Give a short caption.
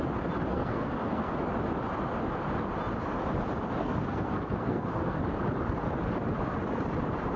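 Riding a motorcycle in traffic: a steady rush of wind and road noise with the bike's engine underneath.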